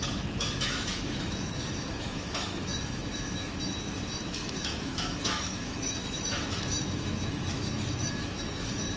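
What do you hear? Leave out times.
Steady, loud rumbling background noise with scattered sharp clicks from green chillies being cut on an upright blade.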